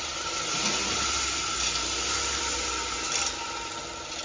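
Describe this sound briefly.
Motor-driven homemade centrifugal gear shifter spinning fast on a bent shaft, a steady mechanical whir with rubbing and rattling from the wobble.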